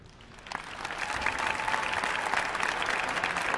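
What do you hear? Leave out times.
Audience applause.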